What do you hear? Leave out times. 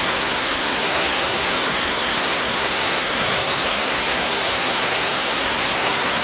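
A steady, unbroken rushing hiss that stays level throughout, with no distinct knocks, voices or tones.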